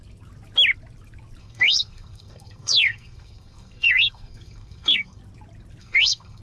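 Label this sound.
cardinal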